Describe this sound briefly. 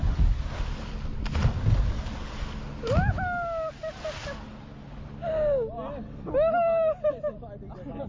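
A person plunging into river water from a height.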